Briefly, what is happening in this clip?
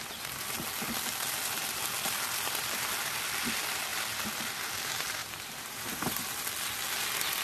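Ground beef and grated potato filling sizzling in a frying pan, with a few sharp knocks of a wooden spoon against the pan.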